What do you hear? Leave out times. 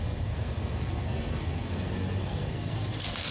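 Steady low rumble of road traffic.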